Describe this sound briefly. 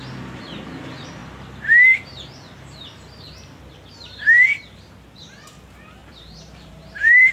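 Black-naped oriole giving clear, fluty whistles.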